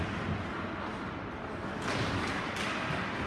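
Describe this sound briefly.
Ice hockey play in a rink: a steady hiss of skates and arena noise, broken by three sharp knocks of stick on puck or puck against the boards.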